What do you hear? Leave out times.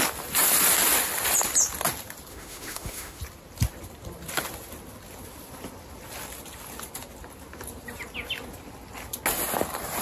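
Rustling of leaves and branches over dry leaf litter, with footsteps, as someone moves through woodland undergrowth.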